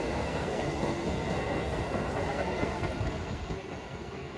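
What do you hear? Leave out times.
JR West 221 series electric train pulling away from the platform: a motor whine rises steadily in pitch as it accelerates over the rumble of wheels on rail.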